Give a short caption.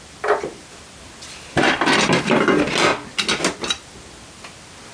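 Clear plastic bobbin storage box handled and bobbins taken from it.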